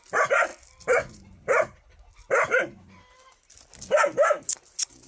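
Two large puppies barking in short, sharp barks, about eight of them singly and in pairs. A few sharp clicks come near the end.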